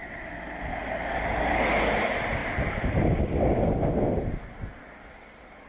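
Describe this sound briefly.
A car approaching and passing close by.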